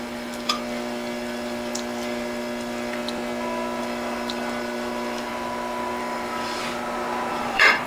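Electric potter's wheel motor running with a steady hum made of several even tones. A single sharp click near the end, after which the lowest tone of the hum drops away.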